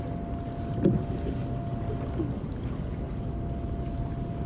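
Wind rumbling on the microphone of a small boat on open water, with a faint steady whine throughout and a short low sound about a second in.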